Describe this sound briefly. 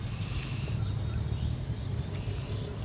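Water splashing and trickling.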